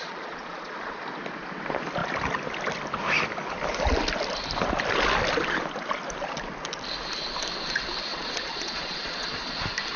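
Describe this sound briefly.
River current flowing steadily around a wading angler.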